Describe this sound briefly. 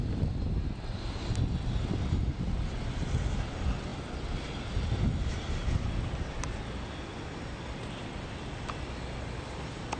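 Wind buffeting the camera's microphone while riding a bicycle.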